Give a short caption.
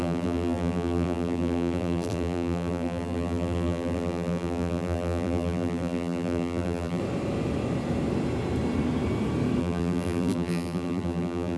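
Steady drone of a small airliner's engines and rushing air heard inside the passenger cabin in flight.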